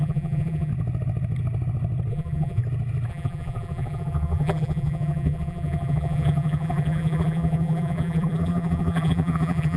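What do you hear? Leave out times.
Small Yamaha 9.9 outboard motor running, heard underwater through a GoPro's waterproof housing.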